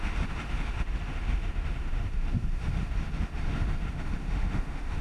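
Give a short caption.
Car cruising at highway speed, heard from inside the cabin: steady road, tyre and engine noise with a loud low rumble.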